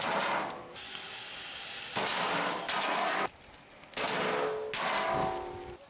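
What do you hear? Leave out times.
Kid's bike wheels banging onto hollow wooden jump ramps.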